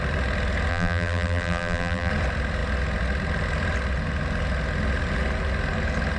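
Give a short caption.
Harley-Davidson Road Glide's V-twin engine running steadily while cruising on the road, a constant low rumble mixed with wind and tyre noise, unchanging throughout.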